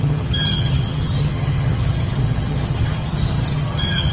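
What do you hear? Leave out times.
Insects giving a steady high-pitched drone.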